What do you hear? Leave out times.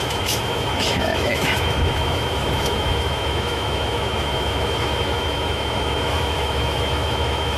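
Steady low room hum with a faint high tone, broken by short clicks and taps of paper and a handheld correction-tape dispenser being worked on a planner page.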